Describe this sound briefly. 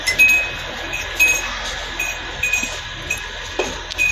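Metal-tube wind chime tinkling lightly in the wind: short, high, faint clinks coming at irregular intervals, with a few sharper ticks.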